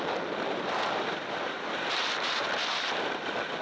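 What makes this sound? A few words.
towed sled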